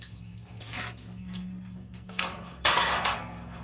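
Tape measure being pulled out and handled: short bursts of rattling and scraping from the metal tape blade, the loudest about three seconds in, over a steady low hum.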